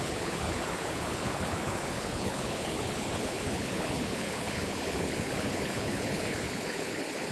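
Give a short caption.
Mountain stream rushing over rocks and small cascades, a steady, even rush of water.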